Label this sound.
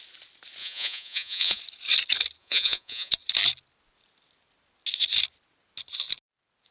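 handling noise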